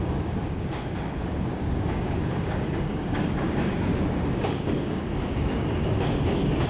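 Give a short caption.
New York City subway train running through the station, its steel wheels clacking over rail joints with high steady squeals.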